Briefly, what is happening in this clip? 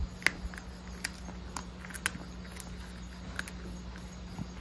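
Cat chewing and crunching dried sardines.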